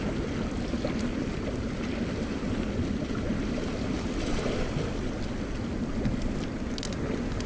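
Small waves washing on a beach shore, a steady low wash that swells a little from about halfway through, with a few faint brief ticks about seven seconds in.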